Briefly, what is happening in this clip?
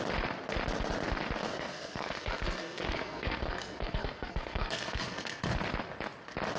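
Fireworks display: rapid, overlapping bangs and crackling without a break over a constant hiss.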